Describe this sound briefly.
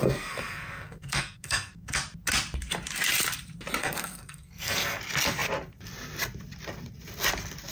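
A cardboard toy box being handled and unpacked.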